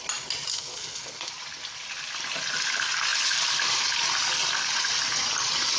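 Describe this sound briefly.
Chopped onion sizzling as it fries in hot oil with whole spices, stirred with a wooden spatula in a nonstick wok.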